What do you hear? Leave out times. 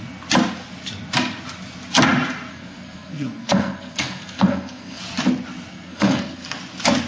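Hands and forearms striking a Wing Chun wooden dummy's wooden arms and trunk.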